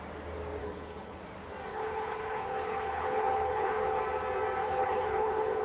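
Air horn of an approaching Norfolk Southern GE Dash 9 (C40-9W) locomotive: a short faint note, then about two seconds in a long, steady multi-note chord that holds to the end.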